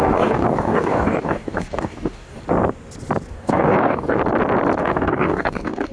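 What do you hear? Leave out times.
Wind buffeting the microphone of a camera on a moving bicycle.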